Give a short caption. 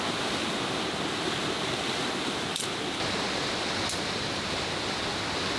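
Fast-flowing, swollen river, a steady rush of water.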